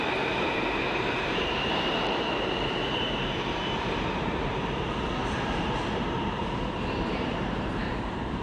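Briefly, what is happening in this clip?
R160B subway train pulling out of an underground station: a steady rumble of wheels and running gear.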